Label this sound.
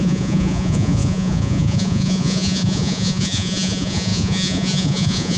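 vehicle engine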